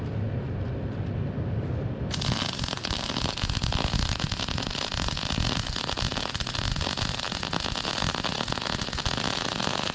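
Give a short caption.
MIG welder's arc crackling steadily as a bead is laid along a steel spring perch on an axle housing.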